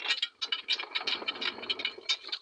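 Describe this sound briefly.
Hand-cranked rubber sheeting roller's gears and rollers clattering as a slab of coagulated latex is pressed through the smooth rollers.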